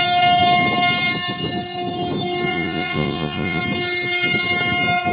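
CNC router spindle whining at a steady high pitch as its bit cuts a groove in a wooden door panel, with rough, uneven cutting noise beneath the whine.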